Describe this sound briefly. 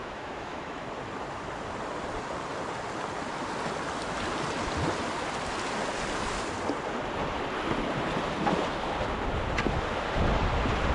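Rushing river whitewater, a steady wash of water noise that slowly grows louder.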